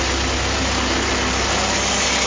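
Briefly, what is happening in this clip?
Motorcycle engine running steadily while under way, with road and wind noise.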